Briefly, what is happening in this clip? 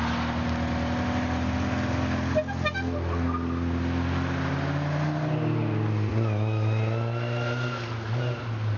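Older Toyota Corollas driving up a hill road and past, one after another, their engines revving up and down through gear changes.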